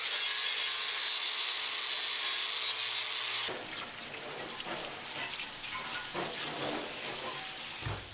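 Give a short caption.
Angle grinder with an abrasive disc running against the aluminium front cover of a BMW X6M engine, lightly grinding down its sealing face.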